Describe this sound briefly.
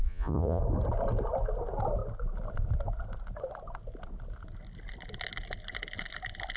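Water heard through a camera held below the surface: muffled sloshing and gurgling with scattered sharp clicks and knocks.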